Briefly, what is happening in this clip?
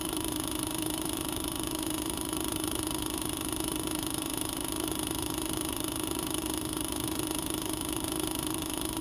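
Super 8 film projector running, a steady mechanical whir with several constant tones and no change in level.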